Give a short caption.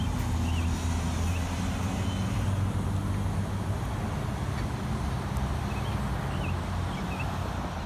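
Low, steady engine rumble of road traffic.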